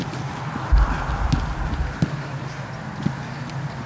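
A football being kicked during play on a grass pitch: a handful of sharp, irregular thuds about half a second to a second apart, the loudest near the start.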